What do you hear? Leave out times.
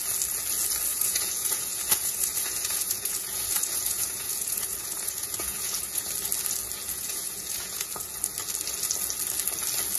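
Salmon fillet frying in hot oil in a cast-iron skillet: a steady sizzle with fine spitting crackles.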